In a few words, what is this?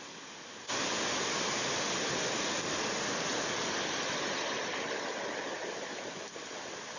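spillway water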